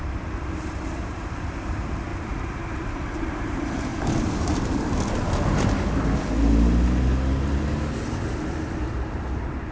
School terrain, Zoetermeer
Electric hum on soundwalk